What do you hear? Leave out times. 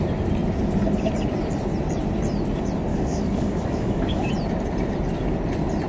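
Steady low outdoor rumble, with small birds chirping in short, high notes over it, several times.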